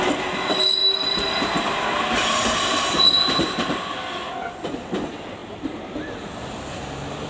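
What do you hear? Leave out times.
JR Kyushu 817 series electric multiple unit running past close by, its wheels clicking over rail joints.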